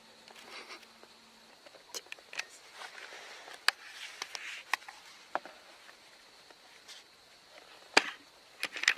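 Scattered small clicks and short rustles of a camera being handled and panned, faint over the hush of pine woods, with the sharpest click late on and a quick cluster just after it.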